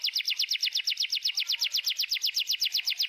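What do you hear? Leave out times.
White male canary singing.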